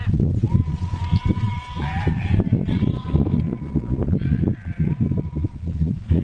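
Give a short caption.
A large flock of sheep bleating: many overlapping, wavering calls one after another, over a steady low background noise.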